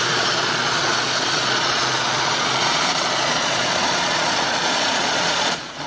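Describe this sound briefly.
Super stock pulling tractor's engine running at full power under load as it pulls the sled, loud and steady.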